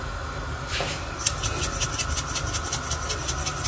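Salt shaken from a shaker onto onions in a frying pan: a fast, even rattle of small ticks, about seven a second, starting about one and a half seconds in.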